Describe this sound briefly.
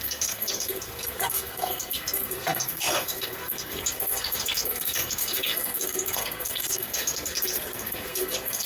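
Cooking oil being spooned from a jar into a wide aluminium pot: faint scattered drips and light clicks of the small spoon against the jar and pot.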